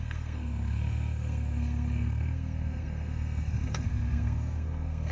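Mini excavator engine running steadily under load, with a higher hum that swells and fades as the arm works, and a few sharp clanks near the end.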